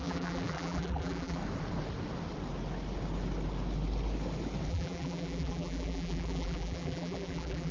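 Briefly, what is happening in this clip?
Small snowmelt stream rushing over the forest floor.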